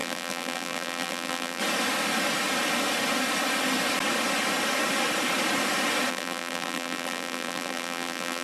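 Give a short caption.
Water cascading down a tiered waterfall: a steady, unbroken rush with little deep rumble.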